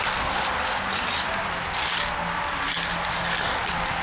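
Steady background noise with a faint low hum and a few light knocks or clicks.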